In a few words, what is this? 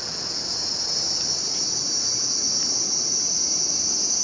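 stream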